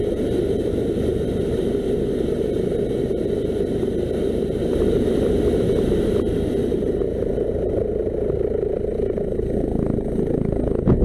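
Twin-engine police helicopter starting up: its turbine engine runs with a steady rush and thin high whine tones that fade out about seven seconds in. The sound grows louder near the end, with a rapid fluttering.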